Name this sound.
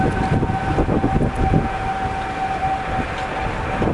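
tornado siren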